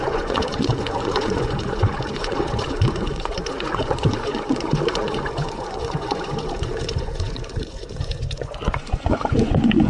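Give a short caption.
Underwater recording.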